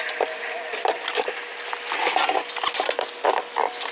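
A sheet of window glass handled and laid down flat on a wooden workbench: scattered light taps and clicks, the sharpest about three seconds in, over a faint steady hum.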